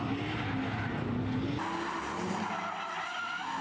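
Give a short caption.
Drift car engines revving up and down as cars slide around the track, with tyres skidding.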